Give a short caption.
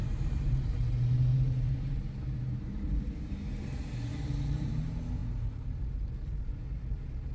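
Car road noise heard from inside the cabin while driving: a steady low rumble.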